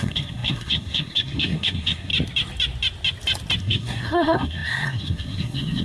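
A high chirping animal call repeating quickly, about five or six chirps a second, which stops about three and a half seconds in. A brief voice-like call follows about four seconds in, over a low rumble.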